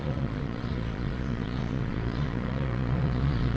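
Motor oil pouring in a steady stream from a jug into a cut-off plastic bottle used as a funnel, heard faintly over a steady low mechanical hum.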